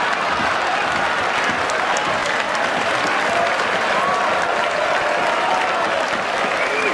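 Audience applauding and laughing steadily after a joke, with scattered voices in the crowd.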